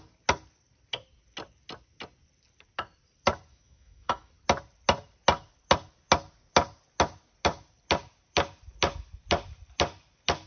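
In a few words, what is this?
hammer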